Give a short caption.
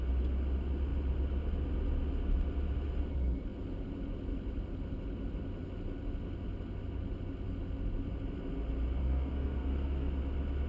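Car driving on a slushy road: a steady low engine and road rumble with tyre hiss.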